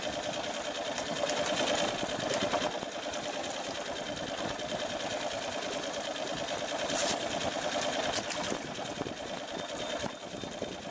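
Small fishing boat's engine idling steadily, a dense rattling hum, with a few sharp clicks about two, seven and eight seconds in.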